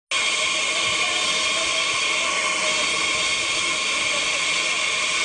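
Small tank steam locomotive standing at the platform, steam hissing steadily from around its cylinders, with a few steady tones running through the hiss. The sound starts abruptly a fraction of a second in, after a brief silence.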